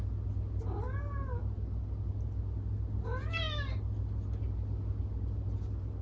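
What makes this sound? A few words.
cat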